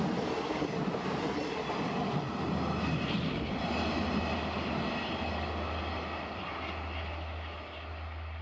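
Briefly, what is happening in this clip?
ČD class 843 diesel railcar with its coaches passing close by. A steady low engine drone grows louder as it approaches.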